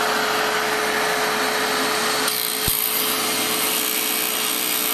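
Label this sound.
arrow shaft cutter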